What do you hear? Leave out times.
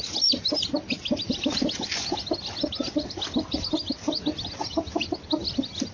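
Newly hatched chicks cheeping continuously in rapid high peeps from under a broody Aseel hen. The hen answers with a steady run of low, soft clucks.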